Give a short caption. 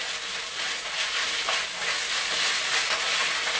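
Pork and garlic sizzling in a nonstick wok while a wooden spatula stirs and taps against the pan.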